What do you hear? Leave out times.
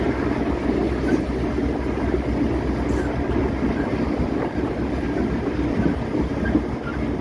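EMD GL18B diesel locomotive running along the track, heard close up beside its bogie: a steady rumble from the engine and the wheels on the rails.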